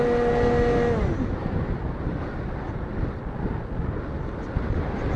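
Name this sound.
RC plane motor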